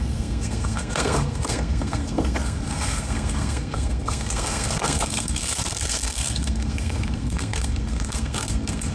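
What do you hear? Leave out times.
Crinkling and rustling of paper and a thin plastic toy bag as hands pull them out of a cardboard Happy Meal box, in irregular crackles.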